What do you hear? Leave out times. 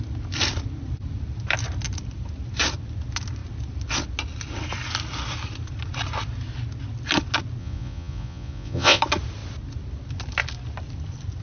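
White base slime in a plastic bowl being stretched and squeezed by hand.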